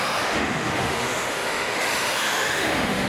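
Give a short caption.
1/10-scale 2WD short-course RC trucks racing on an indoor track: a steady hiss of motors and tyres, with faint whines rising and falling.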